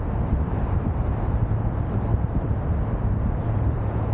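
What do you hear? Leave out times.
Steady wind noise buffeting the microphone while riding a Onewheel, with road traffic passing alongside.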